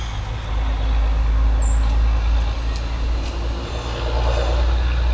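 A low rumble of a passing motor vehicle, swelling about half a second in and fading near the end, with a few short high bird chirps over it.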